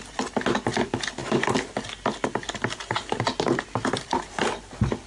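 Metal spoon stirring a slime mixture in a clear plastic tub, clicking and knocking against the tub's sides and bottom in an irregular run of taps, a few a second. One dull bump near the end.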